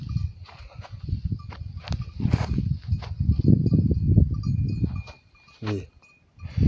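Uneven low rumble of handling and wind noise on a handheld phone microphone as it is carried over the grass plot, with a few light clicks. A brief animal call comes about five and a half seconds in.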